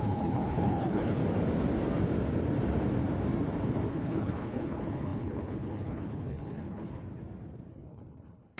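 Boeing 747's four jet engines: a steady, deep roar that slowly fades as the jet draws away down the runway, then cuts off abruptly near the end.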